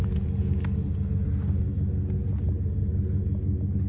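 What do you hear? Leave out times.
Pickup truck engine idling with a steady low rumble, unchanged throughout.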